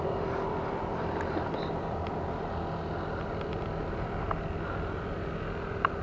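Steady low background noise, as of a distant engine or traffic, with a few faint clicks, the sharpest about five and a half seconds in.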